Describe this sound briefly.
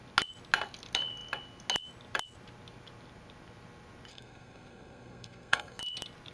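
A budgerigar knocking a small metal bell toy, which clinks and rings briefly. There are a few separate strikes.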